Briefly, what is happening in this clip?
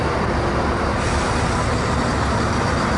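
Heritage diesel train running.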